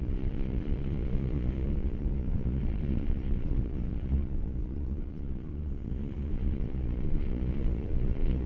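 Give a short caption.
Wind rushing over the microphone of a selfie-stick camera in paraglider flight.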